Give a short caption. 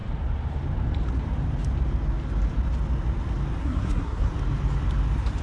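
Steady low rumble of outdoor background noise.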